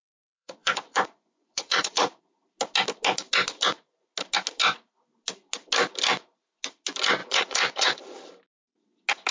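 Small neodymium magnetic balls clicking sharply as strips of them snap onto a slab of magnet balls. The clicks come in quick clusters of three to five, about one cluster a second, starting about half a second in.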